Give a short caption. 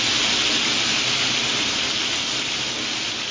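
Meat sizzling in a cast-iron skillet over a gas burner.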